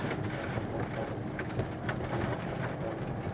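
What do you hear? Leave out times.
Mitsubishi Lancer Evolution VI rally car's turbocharged four-cylinder engine driven hard through the gears, heard from inside the cabin, its pitch rising and dropping back at each gear change. Gravel spray and stones clatter against the underbody.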